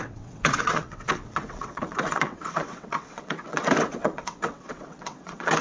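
Irregular clicks, knocks and clatter of objects being handled and moved about while rummaging for another hard drive, with a louder knock near the end.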